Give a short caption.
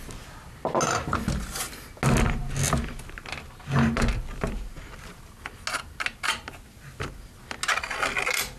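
Aluminium robot-chassis parts clinking and clicking as small screws, connector plates and a hex key are handled, in scattered bursts.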